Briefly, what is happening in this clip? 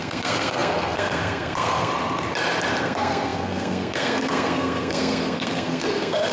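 Badminton rackets striking a shuttlecock during a rally.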